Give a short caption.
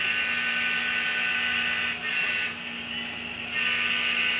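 HO scale model Amtrak locomotive running along the track with a high, steady motor whine.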